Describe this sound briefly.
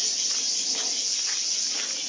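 Loud, steady chorus of cicadas.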